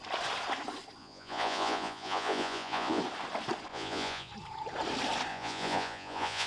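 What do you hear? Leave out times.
Shallow muddy water splashing and sloshing irregularly as a person wades through it.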